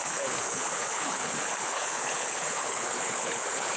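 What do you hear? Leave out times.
Steady waterside ambience: an even hiss of water at the shore, with a constant high-pitched whine over it.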